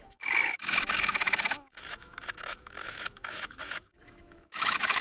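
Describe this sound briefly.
Hand tools working wood: two loud spells of quick rasping strokes.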